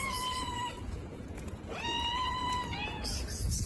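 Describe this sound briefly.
Hungry stray cats meowing again and again: about ten high, drawn-out meows, a few bending upward in pitch and one lower in tone.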